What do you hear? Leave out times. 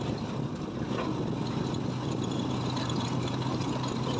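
Motorcycle engine of a passenger tricycle running steadily at cruising speed, with wind and road noise through the open sidecar.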